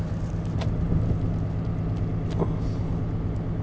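Steady engine and road drone inside a moving pickup truck's cab, with a couple of faint clicks.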